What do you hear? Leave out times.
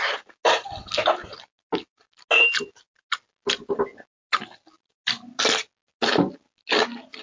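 Close-miked eating sounds: a person chewing and crunching fried tofu with rice, irregular wet mouth clicks and small crunches.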